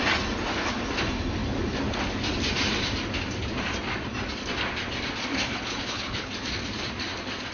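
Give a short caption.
Passenger train rolling along rails, its wheels clacking and the sound growing steadily louder.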